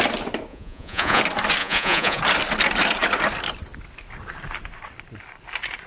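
Chunks of flint clattering and clinking against one another as they are handled and laid into a kiln. There is a dense run of clatter for about the first four seconds, then sparser, fainter clicks.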